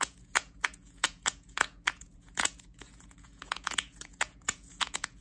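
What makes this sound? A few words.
clicks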